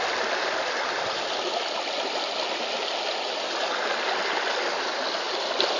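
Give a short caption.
River running high after a flood.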